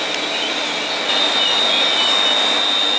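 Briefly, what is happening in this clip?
Class 350 Desiro electric multiple unit's traction equipment whining.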